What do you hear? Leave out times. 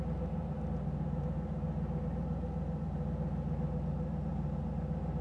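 1985 Camaro IROC-Z's 305 tuned-port-injected V8 idling steadily at a cold-start fast idle of roughly 1,100 rpm while it warms up.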